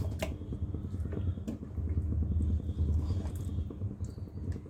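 A spatula stirring thick curry gravy in a steel pot, with a few light clicks over a low steady rumble.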